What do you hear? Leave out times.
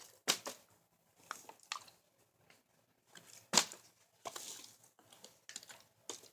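Plastic water bottles being flipped and landing on a carpeted floor.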